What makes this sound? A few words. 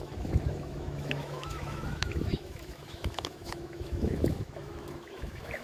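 wind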